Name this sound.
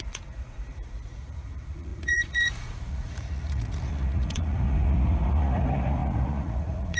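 thermometer beep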